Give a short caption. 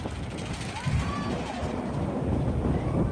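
Onboard sound of a steel roller coaster in motion: the train running along the track with heavy wind noise on the microphone. Riders scream and whoop over it at several points.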